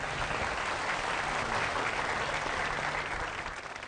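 Studio audience applauding, starting suddenly and holding steady before easing off near the end.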